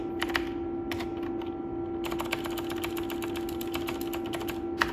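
Typing on a computer keyboard: runs of quick key clicks, thinning for a moment then coming thick and fast, over a steady hum.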